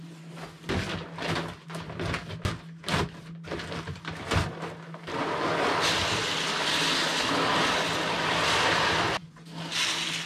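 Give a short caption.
Cat-litter pellets poured from a plastic bag onto a plastic drainage grid.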